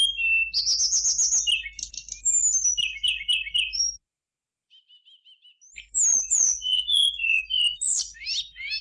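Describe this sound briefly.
Hill blue flycatcher singing.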